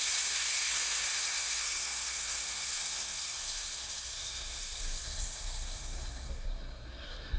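Compressed air hissing from a Porter-Cable air compressor's pressure regulator as its knob is backed way down, bleeding off the regulated pressure. The steady hiss weakens and dies away near the end.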